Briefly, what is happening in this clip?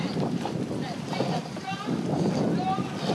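Several indistinct voices shouting over one another, over steady wind noise on the microphone.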